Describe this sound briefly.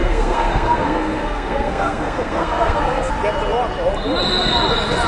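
Indistinct chatter of many voices echoing in a large gym hall.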